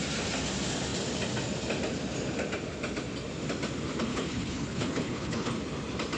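Container freight train's flatcars rolling past close by: a loud steady rumble of wheels on rails, with the clickety-clack of wheels over rail joints coming in more often in the second half.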